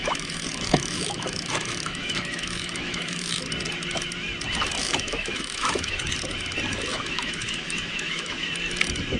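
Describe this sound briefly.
Fishing boat's engine running steadily.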